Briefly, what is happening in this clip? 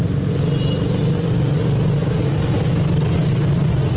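An engine running steadily nearby, a loud, even low hum with no rise or fall.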